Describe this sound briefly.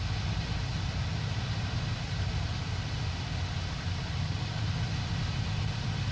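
Daimler-Benz DB 605 inverted V12 of a Bf 109G-2 running steadily in cruise, heard from inside the cockpit, at low-ish power of about 1900–2100 rpm.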